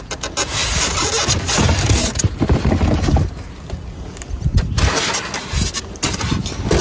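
Cardboard boxes and plastic bags being shifted and scraped by a gloved hand, with irregular rustling and a few sharp knocks, the loudest about four and a half seconds in.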